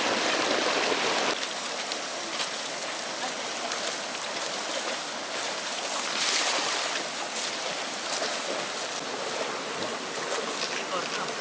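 Steady rush of water in a shallow, rocky stream, with a few faint splashes from people wading. The sound steps down a little about one and a half seconds in.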